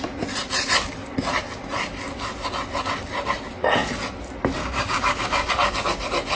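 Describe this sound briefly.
Wooden spatula scraping and pushing egg around a frying pan in quick repeated strokes, with a couple of sharp knocks against the pan.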